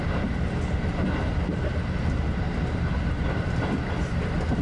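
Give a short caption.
Inside a limited express train running at speed: a steady rumble of wheels on rail with a constant high whine above it, and occasional sharp clicks from the track.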